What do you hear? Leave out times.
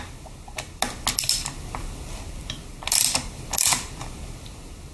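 Hand ratchet driving a Torx bit on an extension, clicking in short, irregular bursts as it backs out the Torx screws on a Harley-Davidson Twin Cam 88 cam support plate.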